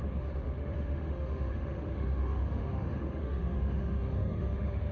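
Steady low rumble of outdoor ambient noise, dense and even, with no distinct events.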